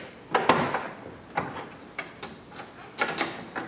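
A hand and arm rummaging inside a car door's metal cavity while feeling for the window motor's wiring lead: irregular knocks, clunks and scraping rubs against the inner door panel, loudest about half a second in.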